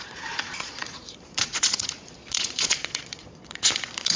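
Plastic trading-card pack wrapper crinkling as it is handled, then torn open across the top with a few quick, sharp rips, loudest near the end.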